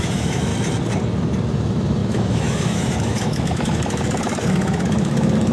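Wheel Horse garden tractor engine running at idle, with a steadier hum setting in about four and a half seconds in.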